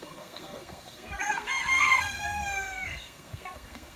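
A rooster crowing once: a single long call of about two seconds that starts a little over a second in and sags in pitch at its end.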